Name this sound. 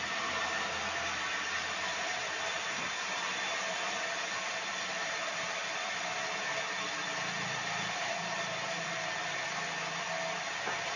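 sawmill machinery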